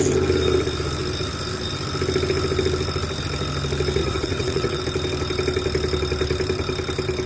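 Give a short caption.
Wahoo KICKR direct-drive smart trainer spinning, its flywheel and drivetrain giving a steady mechanical drone with a rattle: the noise the owner puts down to the trainer's bearings.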